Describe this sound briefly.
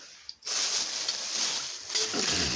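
Items being handled by hand: a few soft clicks and taps, one sharper click.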